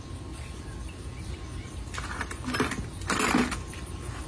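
Metal tools and chain clinking and rattling in a plastic toolbox as a capuchin monkey rummages through it: a short run of clicks about two seconds in, then a louder clatter about a second later.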